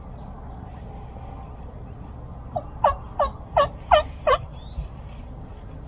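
A wild turkey yelping: a run of six short, clear notes, about three a second, the first one faint.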